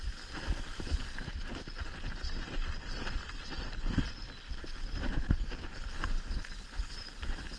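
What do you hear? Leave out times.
Mountain bike rolling fast over a dirt singletrack strewn with leaf litter: a continuous rattling, rumbling ride noise from the tyres and bike.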